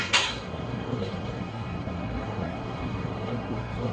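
Two quick clinks of tableware right at the start, then a steady low room hum.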